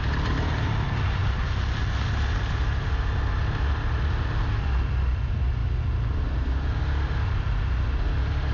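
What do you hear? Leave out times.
Motor scooter riding along a road.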